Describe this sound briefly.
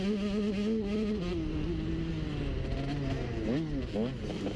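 Motocross bike engine heard from on board, revving hard and falling back again and again as the rider accelerates, shifts and slows through the track's straights and turns.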